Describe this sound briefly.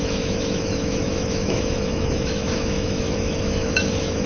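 Chopsticks and a spoon clicking now and then against a noodle bowl.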